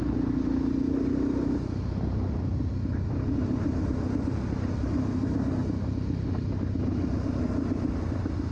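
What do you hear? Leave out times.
Dual-sport motorcycle engine running at cruising speed on a winding road.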